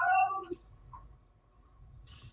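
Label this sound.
cat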